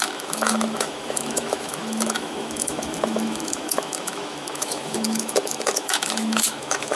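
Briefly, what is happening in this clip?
Hands unboxing and fitting a smart wall dimmer switch.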